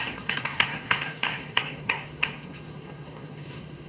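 Rhythmic hand clapping, about three claps a second, that stops about two and a half seconds in. A steady low electrical hum runs under it.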